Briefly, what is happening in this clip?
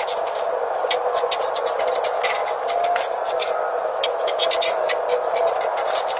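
A marker scratching out layout lines on steel plates along a metal straightedge: many short, sharp scrapes and clicks, some of them the straightedge being set down on the plate. A faint steady hum lies under it.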